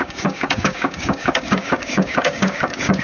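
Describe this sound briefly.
Six-horsepower Stover hit-and-miss engine running, a fast steady mechanical clicking.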